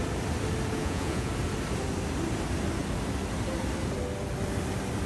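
Steady, unbroken roar of a waterfall's falling water.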